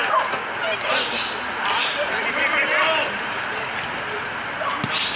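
Indistinct shouting and calling from footballers and onlookers across the ground, with a couple of short knocks, the clearest about four and a half seconds in.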